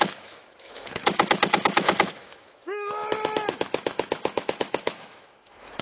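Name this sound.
machine gun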